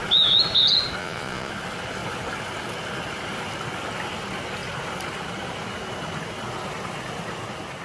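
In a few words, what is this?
cuckoo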